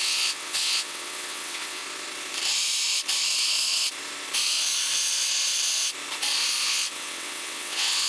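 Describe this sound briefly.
Belt grinder running with a narrow belt over a small contact wheel.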